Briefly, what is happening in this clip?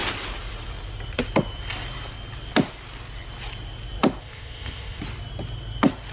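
Steel axe chopping into a felled agarwood trunk: about seven sharp blows, unevenly spaced.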